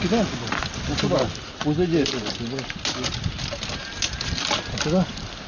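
Indistinct men's voices in short snatches, with several sharp knocks or clicks scattered among them.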